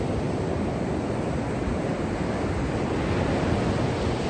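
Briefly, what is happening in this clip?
Mediterranean Sea waves washing onto the shore.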